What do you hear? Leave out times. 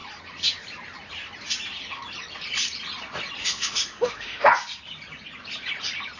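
Yorkshire terriers giving short, high yaps now and then.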